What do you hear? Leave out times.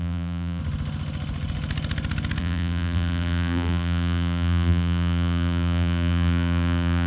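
Kubota RT120 single-cylinder diesel engine on a two-wheel walking tractor, running steadily as it pulls a harrow through the field.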